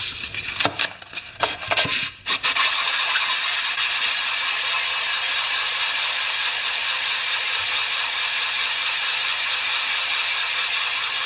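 Metal chainsaw fuel-tank half rubbed face down on sandpaper over a flat board: a few knocks and scrapes as it is set down, then a steady rasping of metal on abrasive for about nine seconds that stops suddenly near the end. The tank's mating face is being lapped flat to close a gap of about five thousandths.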